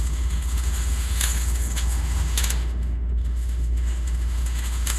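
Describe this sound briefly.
Marx Coo Coo Car wind-up lithographed tin toy running on a hard floor: its clockwork motor whirs steadily, with a few sharp clacks of the tin car against the floor scattered through.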